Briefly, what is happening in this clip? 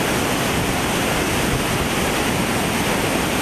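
Floodwater pouring over a dam spillway, a loud, steady rushing of churning white water.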